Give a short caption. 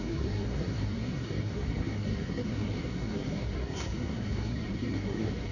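Cabin noise of a McDonnell Douglas MD-88 taxiing, heard from a rear seat near its tail-mounted Pratt & Whitney JT8D turbofans.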